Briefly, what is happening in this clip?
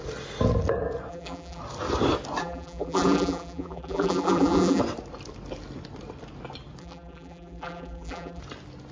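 Close-miked eating sounds: biting, sucking and chewing braised cow hoof held in plastic-gloved hands, with wet tearing, gloves crinkling and light knocks on the tray.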